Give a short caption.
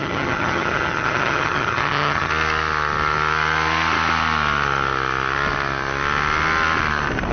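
Dirt bike engines revving up and down under load as the bikes climb a steep grassy hill, the pitch rising and falling again and again.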